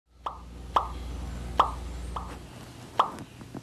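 A series of five short, sharp pops, each dropping quickly in pitch, spaced about half a second to a second apart, over a low steady hum.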